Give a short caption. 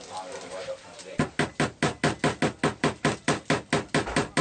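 A small hammer tapping steel track pins through model railway track into a cork underlay.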